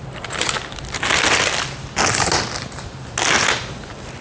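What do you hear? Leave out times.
Clear plastic packaging bags crinkling in several short bursts as the cables and stand parts sealed in them are handled.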